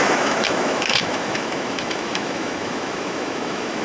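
Fading echo of a Ruger Model 77 .30-06 rifle shot, then several sharp metallic clicks about half a second to a second in as the bolt is worked, with fainter clicks after.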